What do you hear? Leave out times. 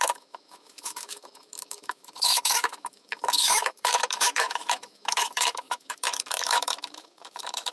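Workshop handling sounds: plywood parts clattering and knocking on a wooden workbench as they are picked up, set down and fitted together, with a few short bursts of power-tool noise.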